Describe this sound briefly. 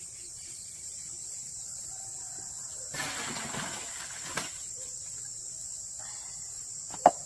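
Steady high-pitched chirring of insects, with scattered clinks and knocks of cookware.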